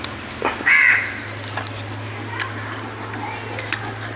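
A crow caws once, loudly, about a second in, with a few sharp taps of a knife on a wooden chopping block around it.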